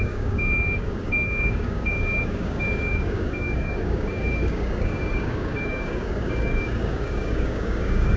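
A truck's reversing alarm beeping: one high, even beep about twice a second, growing fainter over the second half and stopping shortly before the end. Low traffic rumble runs underneath.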